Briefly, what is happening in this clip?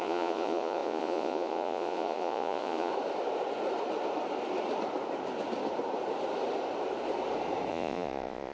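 LMS Princess Coronation Class Pacific steam locomotive 'Duchess of Sutherland' hauling a train past at speed.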